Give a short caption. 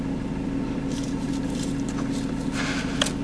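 Car engine idling with a steady low hum, heard from inside the vehicle, with a few scattered faint clicks.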